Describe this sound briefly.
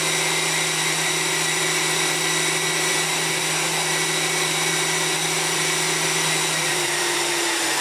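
Model helicopter built into an AH-1S Cobra scale fuselage, spooling up and running on the ground.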